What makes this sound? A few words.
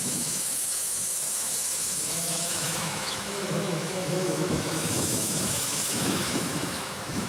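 pressure washer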